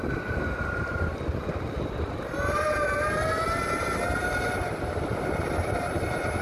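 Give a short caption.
Electric mountainboard's motors whining while riding, the whine sliding up and down in pitch as the board speeds up and slows, over a steady low rumble of the wheels rolling on the ground.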